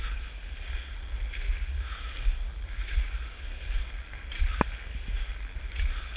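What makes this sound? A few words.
skis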